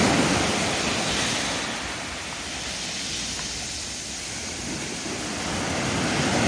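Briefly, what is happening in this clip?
Small sea waves breaking and washing up a sandy beach.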